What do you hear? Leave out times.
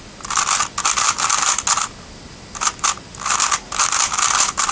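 Plastic layers of a 3x3 speed cube clicking as they are turned fast, an OLL algorithm run through at speed. The turns come in several quick flurries of clicks with short pauses between them.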